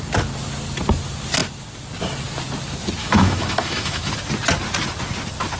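A shovel working sand onto filter fabric: scattered sharp clicks and knocks, with a heavier thud about three seconds in, over a low steady hum.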